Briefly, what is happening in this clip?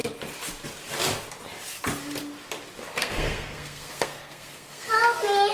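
Large cardboard box scraping and bumping as it is pushed along a hardwood floor.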